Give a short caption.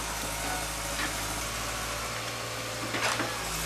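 Excavator's diesel engine running steadily.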